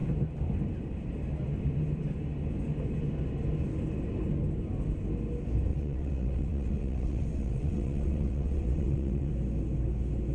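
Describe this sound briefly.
Cabin noise inside a DR2800 diesel multiple unit railcar running along the line: a steady mix of rumble from the underfloor diesel engine and the wheels on the rails.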